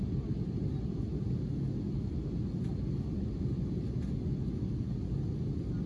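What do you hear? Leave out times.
Jet airliner cabin noise in flight, heard from a window seat: a steady, loud low rumble of engines and airflow.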